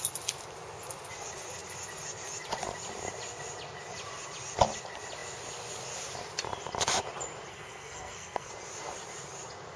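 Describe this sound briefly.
Outdoor yard ambience: a steady faint hum of insects, broken by scattered short clicks and knocks.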